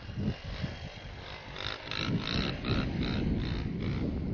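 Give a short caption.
A 1989 Yamaha Moto 4 250 ATV and a Suzuki DR-Z125 pit bike running, under a heavy rumble of wind on the helmet microphone.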